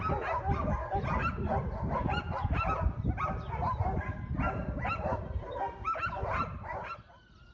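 Several dogs barking and yelping over one another in a continuous, loud chorus, which breaks off suddenly near the end.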